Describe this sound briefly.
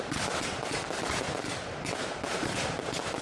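Fireworks display: a dense, unbroken run of bangs and crackles as many fireworks go off in quick succession.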